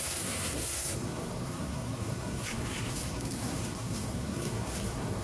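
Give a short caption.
Kitchen cooking sounds.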